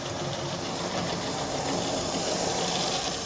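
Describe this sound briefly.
Hornby OO gauge Class 121 DMU model running on track: a steady motor hum with wheels rattling and hissing along the rails.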